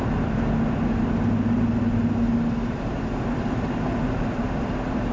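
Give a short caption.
Steady road and engine noise heard from inside a moving vehicle, a continuous rush with a low, even engine hum.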